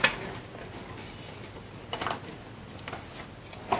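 Light clicks and knocks of plastic and metal parts being handled while a heat roll guide is fitted onto a copier fuser unit. A few sharp clicks come near the start, a short cluster about two seconds in, and more near the end.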